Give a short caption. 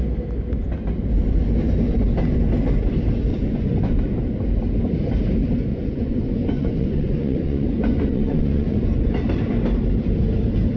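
BNSF double-stack intermodal freight train's container well cars rolling past: a steady low rumble with the wheels clicking over rail joints.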